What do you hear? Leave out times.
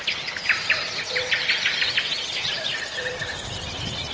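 Several songbirds singing, overlapping runs of rapid trills and short chirps.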